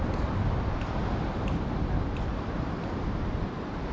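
Steady rushing noise of a river's white-water rapids pouring over rock, with a low rumble that rises and falls unevenly underneath.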